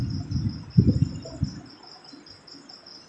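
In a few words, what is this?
cricket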